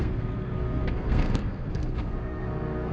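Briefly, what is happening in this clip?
Volvo EC60E mini excavator running under digging load, its engine and hydraulics giving a steady hum with a whine. Several sharp knocks and scrapes come as the bucket tears through rocky, frozen soil.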